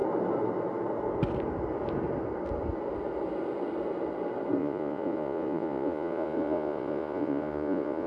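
Shortwave AM reception from a JRC NRD-525 receiver: steady hiss and static with the broadcast faded to faint traces, and a few sharp clicks about one and a half to two and a half seconds in.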